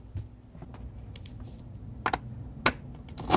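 About half a dozen soft clicks and knocks as a USB cable is handled and its plugs are pushed into the ports, over a faint low hum.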